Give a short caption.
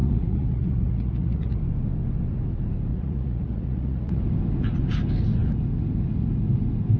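Steady low rumble of a Boeing 777-300ER's cabin in flight: engine and airflow noise heard from a seat behind the wing.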